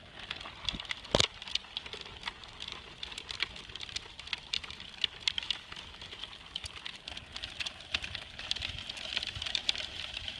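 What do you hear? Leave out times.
Hard plastic wheels of Big Wheel tricycles rolling over asphalt.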